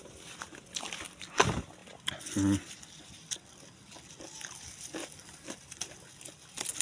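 Cucumber vines and leaves rustling and crackling as a hand pushes in among them to pick a cucumber, with scattered small clicks and one sharper knock about one and a half seconds in. A brief low grunt-like sound follows about a second later.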